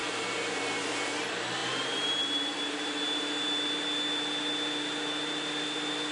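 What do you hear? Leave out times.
A dust collector motor spins up, rising in pitch.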